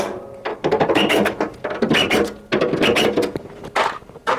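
Cordless drill-driver run in short bursts about a second apart, undoing the fixings that hold the drum assembly to the washing machine cabinet, with clicks and clatter of metal.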